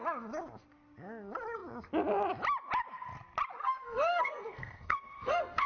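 Pug "talking": a string of whining, yowling dog calls that swoop up and down in pitch, following one another quickly, with a short lull about a second in.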